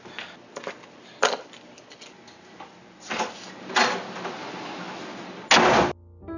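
A room door with a lever handle being opened and pulled shut: several clicks and knocks of the handle and latch, then a loud door slam about five and a half seconds in.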